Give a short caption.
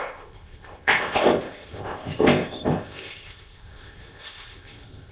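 Irregular metal clanks and clinks as a motorcycle front fork assembly, both fork tubes held in the lower triple tree, is handled and fitted up into the frame's steering head.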